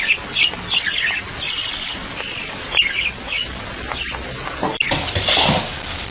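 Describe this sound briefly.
Small pet bird chirping softly.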